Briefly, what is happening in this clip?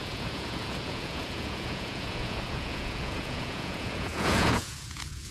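Red flare burning with a steady hiss.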